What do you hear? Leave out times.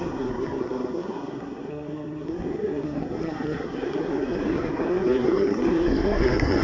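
Electric motor and gearbox of an RC crawler truck whining as it climbs and drives over dirt. The pitch rises and falls with the throttle, over a low rumble.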